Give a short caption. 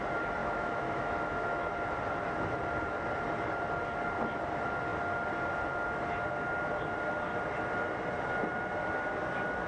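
Kintetsu 8600-series electric train running at speed, heard from inside: steady wheel-and-rail noise with a high whine that slowly shifts in pitch.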